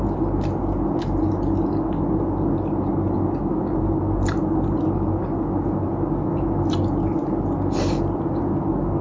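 A person chewing and biting food, with soft, scattered mouth clicks, over a steady low room hum.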